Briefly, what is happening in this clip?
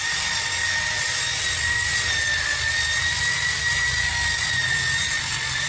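Electric car polishing machine running steadily with a high motor whine while it buffs rubbing compound into the paint; its pitch wavers slightly as it works, over a low rumble that swells and eases.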